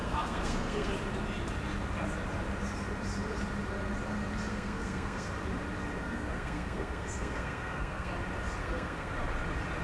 Keibelstraße, Berlin, Deutschland - downtown residential area
short walk, evening in late summer, still warm, it's dark, a short walk in Keibelstr., downtown residential area, almost no people on the street, emptyness in concrete, distant traffic hum, ventilations
(Sony PCM D50, Primo EM172)
9 September 2021, 21:30